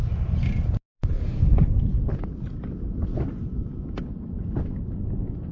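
Low wind rumble on the microphone with scattered small clicks and knocks from handling fishing tackle in an inflatable boat; the sound cuts out briefly about half a second in.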